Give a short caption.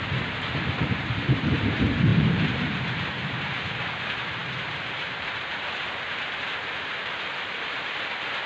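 Heavy rain with a steady hiss.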